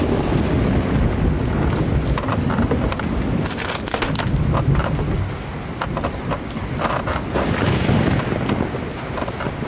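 Steady rain with low thunder rumbling, and a few sharp knocks about a third and two-thirds of the way through.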